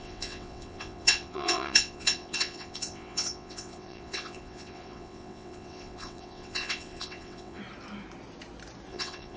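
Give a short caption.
Spoon and fork clinking and scraping against a ceramic bowl and a glass bowl as instant noodles are eaten in a hurry: scattered light clicks.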